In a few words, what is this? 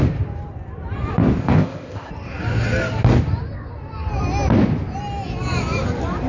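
fireworks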